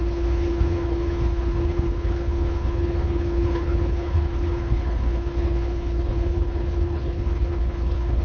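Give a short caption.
Cab noise of a Siemens class 189 (ES64F4) electric locomotive.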